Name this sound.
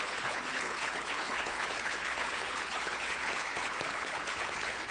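applause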